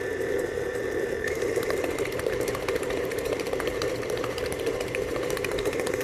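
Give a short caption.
Electric tilt-head stand mixer running at a raised speed, beating eggs and sugar in a steel bowl.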